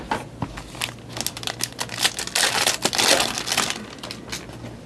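Plastic-foil wrapper of a Mosaic football card pack crinkling and tearing as it is ripped open and the cards are pulled out: a run of irregular crackles and rustles, busiest about two to three and a half seconds in, then dying away.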